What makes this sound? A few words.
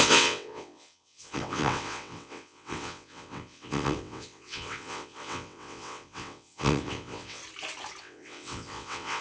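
sink water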